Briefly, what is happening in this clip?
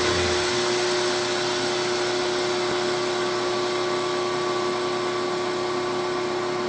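VacMaster VP215 chamber vacuum sealer.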